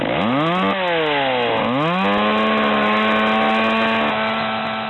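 Chainsaw engine revving: the pitch climbs in the first second, drops back, then climbs again and holds at a high, steady rev before starting to fade near the end.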